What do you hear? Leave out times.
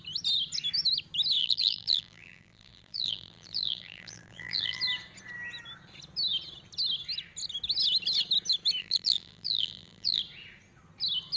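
White-eye (kecial kuning) giving 'ciak ciak' calls: clusters of rapid, high, sharp chips with short pauses between them.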